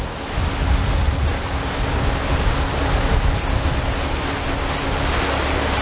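Water rushing and splashing along the hull of a yacht running at slow speed, mixed with wind buffeting the microphone, over a steady low rumble. A faint steady tone runs under it from about half a second in.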